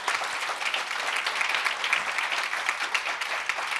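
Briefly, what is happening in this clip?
Audience applauding.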